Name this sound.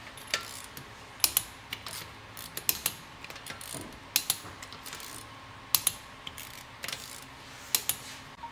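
ratchet wrench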